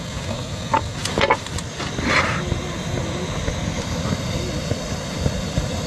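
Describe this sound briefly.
Steady low outdoor background rumble with a few light clicks and knocks from food being handled on a wooden plate.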